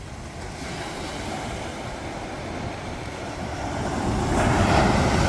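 Ocean surf washing onto the beach, a steady rush that swells about four and a half seconds in.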